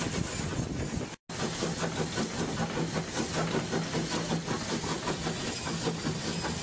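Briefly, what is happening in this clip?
Steam locomotive under way, heard from its footplate: a steady hiss of steam over the quick, even beat of the engine and the wheels on the rails.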